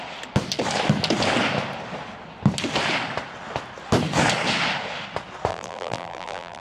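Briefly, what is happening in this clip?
Rifle gunshots firing irregularly, a dozen or more sharp cracks, some loud and close, others fainter.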